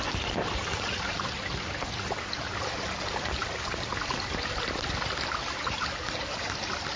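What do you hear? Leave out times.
A small, shallow forest stream trickling and burbling steadily over rocks.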